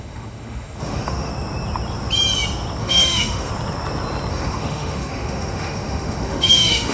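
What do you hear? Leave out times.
A steady, high-pitched chorus of insects in summer woodland.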